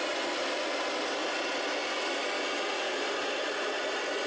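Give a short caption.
Steady FM radio static: the 2 m receiver on the ISS downlink frequency, 145.800 MHz, gives out loud, even hiss with no signal on the channel. It switches in and out abruptly between the relayed voice transmissions.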